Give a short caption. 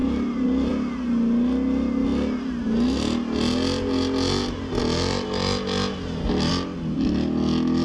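Whipple-supercharged Ford Mustang GT's V8 idling.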